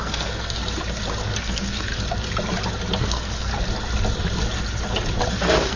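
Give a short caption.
Kitchen faucet running onto hands being washed over a stainless steel sink.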